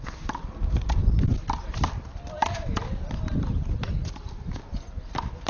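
One-wall handball rally: a small rubber ball sharply smacked by hand and slapping off a concrete wall and court, with sneakers scuffing on concrete, over a low rumble.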